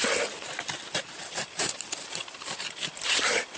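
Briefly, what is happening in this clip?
Knife blade shaving thin curls off a split spruce stick to make feather sticks: an irregular run of short scraping strokes with brief pauses between them.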